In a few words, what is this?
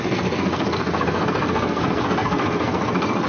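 tractor engine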